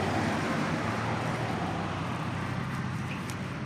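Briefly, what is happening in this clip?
A large knife scraping along a fish and knocking on a wooden chopping block.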